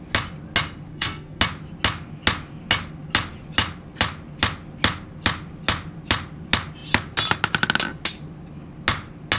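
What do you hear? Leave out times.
Hand hammer striking a knife blade on a steel anvil, hammering the steel to compact it and thin the blade where it is still too thick.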